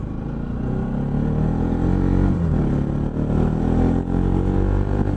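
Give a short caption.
Bajaj Pulsar NS200's single-cylinder engine pulling uphill.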